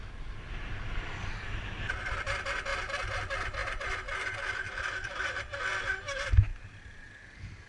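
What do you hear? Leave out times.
BMX bike rolling fast down a paved road, with wind rumbling on the camera microphone.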